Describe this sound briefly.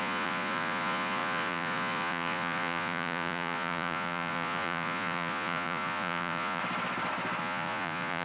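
The gas engine of a Woodland Mills portable bandsaw mill runs steadily.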